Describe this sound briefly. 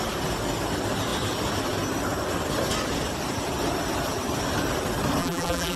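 Automatic edible-oil bottle filling line running: a steady mechanical clatter from the filler and conveyors, with a faint high whine and occasional short clicks.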